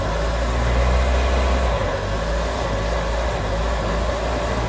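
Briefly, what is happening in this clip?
Mahindra Thar's engine revving under load while the SUV is stuck on the crest of a dirt mound.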